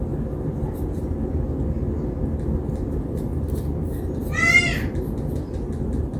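Fine-tooth plastic comb scraping over a scalp and through short, tightly coiled hair, heard as faint scattered scratchy ticks over a steady low hum. About four and a half seconds in comes a short, high, wavering cry, rising then falling, of unclear source.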